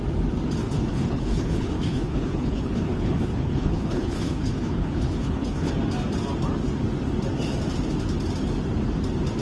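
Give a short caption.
LA Metro E Line light-rail train running at speed, heard from inside the car: a steady, unbroken low rumble of wheels on rails and traction motors.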